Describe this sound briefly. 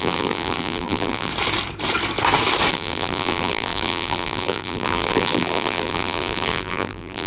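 Clear plastic bag crinkling and rustling as hands handle the wrapped gimbal carry case, with a few sharp clicks among the rustle.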